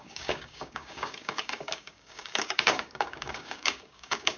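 Gray cardstock being peeled off a sticky Cricut cutting mat by hand, making an irregular run of crackles and ticks, with louder bursts about halfway through and near the end.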